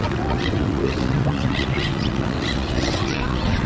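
Domestic ducks making soft, short calls and splashing in shallow water as one bathes, over a steady low rumble.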